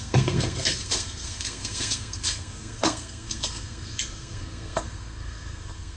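Plastic squeeze bottles of acrylic paint being handled: a soft knock about half a second in, a sharp click about three seconds in, and a few fainter ticks, otherwise near silence.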